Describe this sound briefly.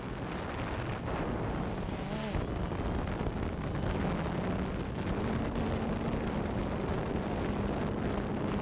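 A motor running steadily under heavy wind rush on the microphone.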